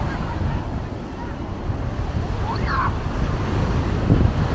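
Sea waves washing onto the shore in a steady rush, with wind buffeting the microphone in low gusts that grow stronger near the end.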